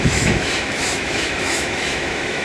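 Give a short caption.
Hand pump inflating an inflatable stand-up paddleboard: the rhythmic rasp of air forced through the pump and hose on each stroke, steadily repeated.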